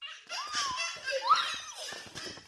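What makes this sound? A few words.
children laughing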